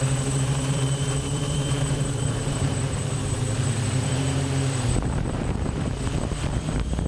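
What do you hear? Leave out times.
Quadcopter drone's electric motors and propellers buzzing steadily, heard from the camera mounted on the drone.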